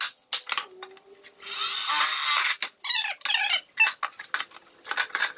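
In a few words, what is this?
drill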